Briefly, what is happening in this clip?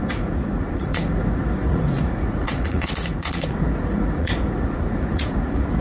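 Plastic film wrapper of a roll of breakfast sausage crinkling and clicking as fingers pick and pull it open.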